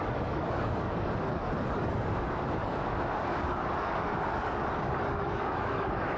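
Steady roar of fast motorway traffic, mostly tyre and engine noise from passing lorries and cars.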